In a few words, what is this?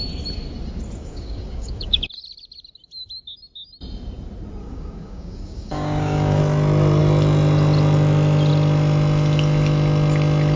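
espresso machine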